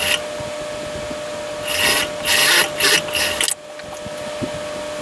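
Dark suit fabric rubbing and rustling as hands slide and gather it on a sewing-machine table, in a short burst near the start and a longer run of rustles from about one and a half seconds in to three and a half seconds in, over a faint steady hum.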